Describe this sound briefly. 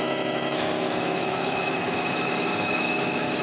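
CNC router spindle face-milling an aluminium block: a steady machine whine made of several tones.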